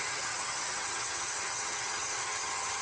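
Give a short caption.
Cordless drill spinning a hard bristle brush inside the port of a VW dual-carburettor intake manifold, scrubbing an etched texture into the port wall.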